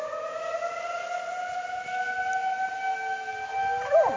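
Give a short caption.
Outdoor warning siren sounding its monthly test, its wail slowly falling and rising in pitch in long cycles.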